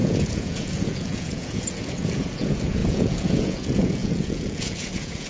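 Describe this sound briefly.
Wind buffeting the microphone and tyre rumble of a bicycle rolling along asphalt.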